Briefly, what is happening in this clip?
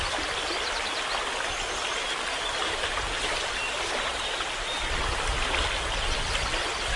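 River water lapping and rippling in a steady wash.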